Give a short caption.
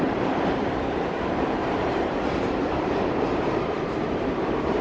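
New York City Subway 3 train of R62 cars pulling into an underground station, its wheels running loud and clattering on the rails. A falling whine comes as it slows to a stop.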